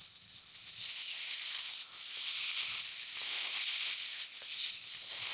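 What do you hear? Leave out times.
Footsteps rustling and crunching through a carpet of dry, dead grass, with irregular crackles, over a steady high hiss.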